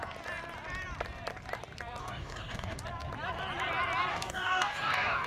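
Several voices shouting and cheering at once at a football goal celebration, loudest about three and a half to four and a half seconds in, with a few sharp claps among them.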